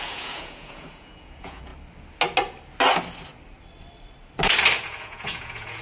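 Wooden carrom men clicking and knocking on a carrom board as they are handled and struck, with sharp clacks about two and a half seconds in and a louder clack about four and a half seconds in.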